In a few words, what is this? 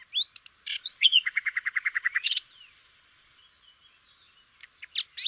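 bird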